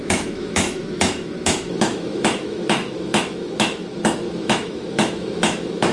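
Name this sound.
hammer on anvil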